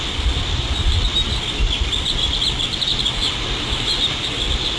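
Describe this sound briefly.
Wind gusting on an outdoor nest-cam microphone, a low rumble that swells a few times. Faint brief high-pitched chirps come and go over a thin steady high hiss.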